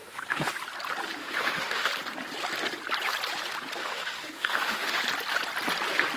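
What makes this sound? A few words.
water splashing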